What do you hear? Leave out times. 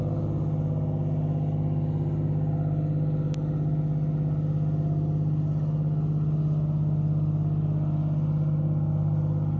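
Shrimp trawler's diesel engine running at a steady speed as the boat motors past.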